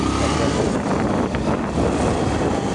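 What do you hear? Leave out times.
Motorcycle riding along a road, its engine running steadily under rushing wind on the microphone.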